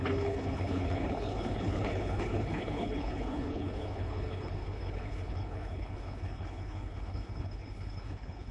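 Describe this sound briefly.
Indian Railways diesel train running past with a heavy, deep rumble that slowly fades as it goes away.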